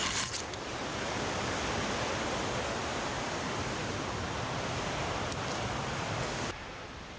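Steady rush of a fast-flowing river and waterfall running high after a hurricane. The sound drops suddenly to a lower level about six and a half seconds in.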